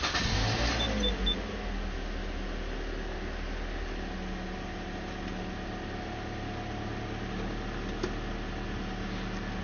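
A Toyota Corolla's four-cylinder engine starting, with three short high beeps about half a second in, then settling into a steady idle.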